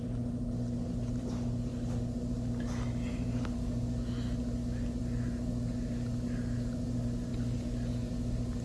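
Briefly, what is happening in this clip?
A steady low mechanical hum from a running motor, with a few faint ticks and crunches from a Rottweiler puppy gnawing a carrot.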